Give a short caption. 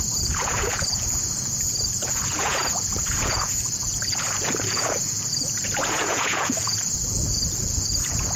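Small waves lapping at the water's edge.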